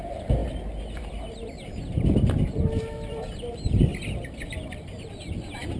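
Caged chickens clucking, with many short high chirps from birds in the market cages, over street bustle. Three dull low thumps stand out, about half a second in, midway and around three and a half seconds in.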